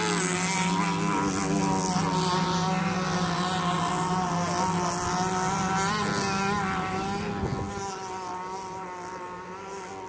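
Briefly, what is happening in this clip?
Several radio-controlled racing powerboats running flat out, their small motors whining at several overlapping pitches that rise and fall as the boats pass.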